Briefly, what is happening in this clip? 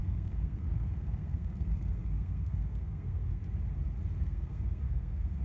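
Steady low rumble in the cabin of a Boeing 747-400 rolling down the runway after touchdown, its ground spoilers raised.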